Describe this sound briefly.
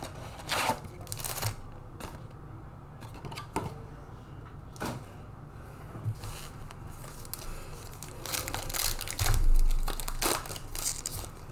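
Panini Mosaic trading-card blaster box and foil card packs being torn open by hand: a series of short rips and crinkles of foil wrapper.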